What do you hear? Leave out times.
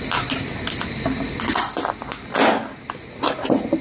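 Scattered clicks, taps and crinkles of a plastic takeaway tub and its plastic wrapping being handled and the tub's lid pried off.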